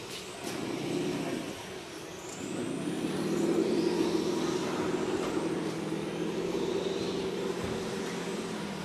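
Radio-controlled 1:10 scale crawlers running, their motors and drivetrains whining steadily as they crawl over logs. The sound swells about two and a half seconds in, then holds fairly steady.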